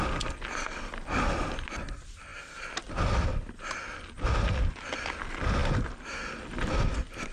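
Mountain bike being ridden on a dirt trail: tyre and trail noise with sharp clicks and rattles from the bike, and strong low puffs recurring a little more than once a second.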